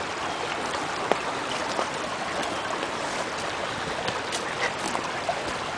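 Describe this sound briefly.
Small mountain creek flowing and trickling steadily over rocks.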